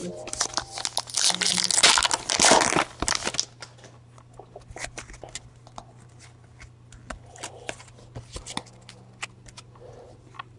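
Plastic wrapping on trading cards torn open and crinkled for about three seconds, then scattered soft clicks of the cards being handled and slid against each other.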